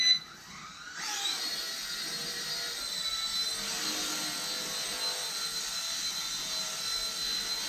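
Eachine E129 mini RC helicopter on one-button takeoff: a short beep, then about half a second in its electric motor and rotor spin up with a rising whine. It settles into a steady high-pitched whirring as the helicopter hovers.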